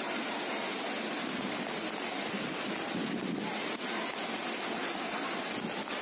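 Heavy rain pouring down steadily onto a street, a constant even hiss.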